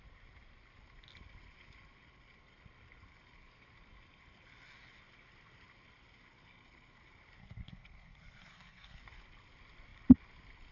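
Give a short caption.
Sea water sloshing against a small boat's hull.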